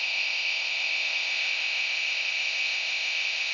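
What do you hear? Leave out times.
Portable 12 V piston air compressor running, pumping up a car tyre.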